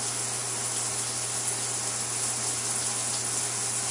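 Steady background hiss with a constant low hum underneath, unchanging throughout.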